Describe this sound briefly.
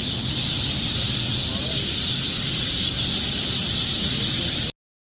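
Steady outdoor ambience from the handheld site footage.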